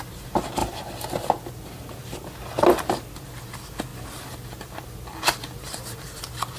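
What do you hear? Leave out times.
A small black cardboard box being handled and opened by hand: scattered light taps and scrapes.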